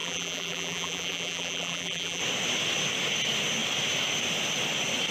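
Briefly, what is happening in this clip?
Steady night chorus of insects such as crickets, an even high-pitched chirring with no change, over a faint background hiss.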